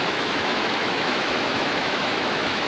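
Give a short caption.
Heavy rain pouring down, a dense, steady hiss with no thunder or other breaks.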